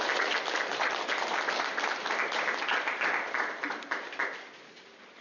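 Audience applauding, the clapping dying down about four seconds in.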